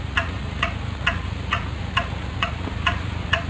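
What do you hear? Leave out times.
A clock ticking at an even, fairly quick pace.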